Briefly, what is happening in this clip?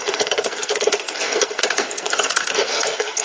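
A spatula stirring thick cream sauce in a pot, making rapid, irregular light clicks and taps against the pan.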